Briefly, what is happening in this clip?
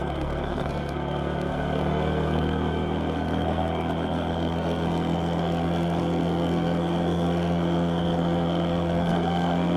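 A vehicle's engine running steadily on the road, with road noise.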